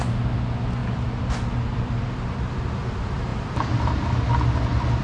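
A steady low mechanical hum, with a few faint light knocks.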